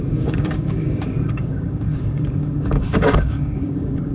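Hand work on the AC compressor clutch: scattered light clicks of parts and tools being handled, and one louder clatter about three seconds in, over a steady low hum.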